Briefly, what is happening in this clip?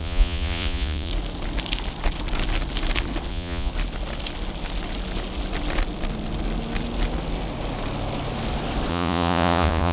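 Riding noise from a Gary Fisher Tassajara mountain bike picked up by a camera taped to its handlebars: wind rumbling on the microphone, tyre hiss and a steady clatter of small rattles over rough pavement.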